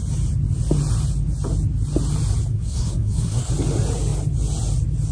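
Foam body roller rubbing and rolling against carpet and clothing under a person's back, with soft swishing about twice a second over a steady low hum. A few short soft clicks in the first half are the back popping on the roller.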